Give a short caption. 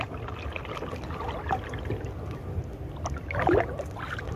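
Canoe paddle strokes.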